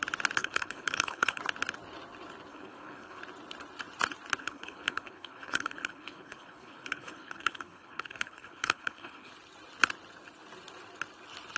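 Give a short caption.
Mountain bike rolling over a bumpy dirt and gravel trail, its parts rattling and clicking in short bursts as it crosses rough ground, over a steady hiss of tyres on dirt.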